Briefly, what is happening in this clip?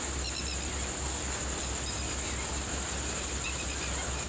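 Ambience of insects trilling steadily at a high pitch, with short bird chirps repeated now and then over it and a low steady hum underneath.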